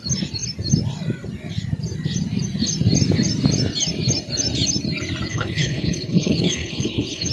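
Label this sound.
bird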